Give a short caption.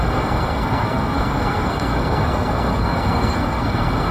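Steady outdoor background noise, mostly a low rumble.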